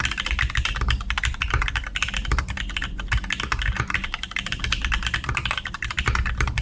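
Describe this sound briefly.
Fast, continuous typing on a 60% mechanical keyboard with lubed Gsus switches, DSA keycaps and a four-point-mounted carbon fibre plate with o-rings under the PCB: a dense stream of key clacks, broken by a few short pauses.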